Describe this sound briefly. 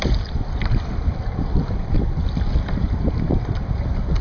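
Wind buffeting the microphone in a steady low rumble, with small waves lapping and slapping against the kayak's hull in short, sharp splashes.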